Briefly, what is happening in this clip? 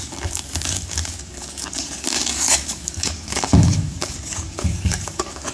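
A cardboard phone box being opened by hand: the paper seal label tearing, card and paper rustling and scraping, and the box being pulled open.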